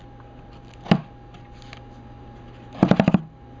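Finger flicking the pleats of a pleated HEPA wet/dry-vac filter to knock caked drywall dust loose. There is one sharp snap about a second in, then a quick run of about five snaps near the end.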